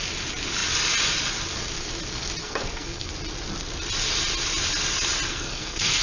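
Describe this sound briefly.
Ribeye steaks and their fat and juices sizzling on a hot soapstone searing stone as the steaks are lifted off with metal tongs.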